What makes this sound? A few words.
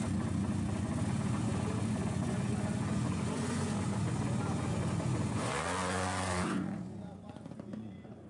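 motorcycle engine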